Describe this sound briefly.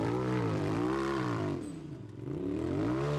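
An off-road vehicle's engine revved up and down in quick throttle blips, three in a row. It eases off briefly.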